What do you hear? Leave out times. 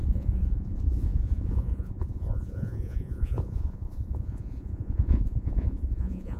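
Car driving along a paved road, heard from inside the cabin.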